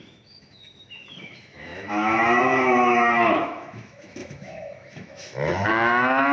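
Cattle mooing: two long, low moos about two seconds each, the second starting about five seconds in, louder, and rising then falling in pitch.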